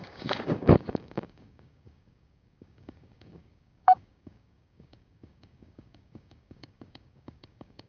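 Rustling and a sharp knock of a handheld phone being handled during the first second and a half, then a single short beep about four seconds in, followed by faint irregular clicks.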